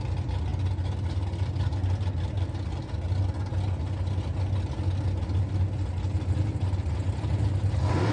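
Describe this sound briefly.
Drag race car engines: a steady low idling rumble throughout.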